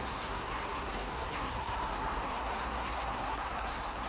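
Small stream's water running and trickling steadily.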